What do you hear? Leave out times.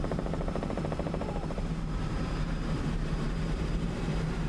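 Helicopter running in flight, heard from inside the cabin.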